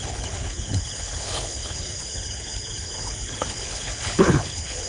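Steady outdoor insect chorus of crickets chirping, with a short knock a little over four seconds in.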